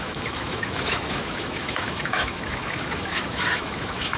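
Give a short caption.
A small creek trickling steadily, with a few sharp clicks of a cooking utensil against a frying pan.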